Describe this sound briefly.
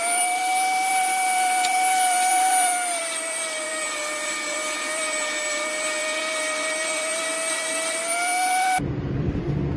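SKIL electric random orbital sander running as it sands latex paint off a wooden board.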